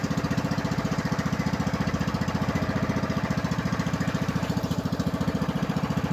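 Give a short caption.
The small engine of an outrigger fishing boat running steadily underway, with a fast, even putter.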